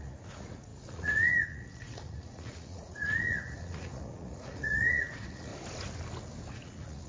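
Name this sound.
bird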